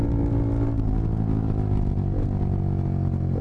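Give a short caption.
Yamaha R15 V3's 155 cc single-cylinder engine running through a LeoVince GP Corsa carbon short exhaust while riding: the exhaust note climbs steadily under throttle and drops sharply at gear changes, several times over.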